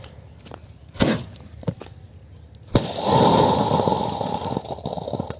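Cock-brand Penta Sky Plus sky shot firework going off: a sharp pop about a second in, then a sudden crack about two and a half seconds in followed by a steady hissing rush of burning charge that fades over about three seconds.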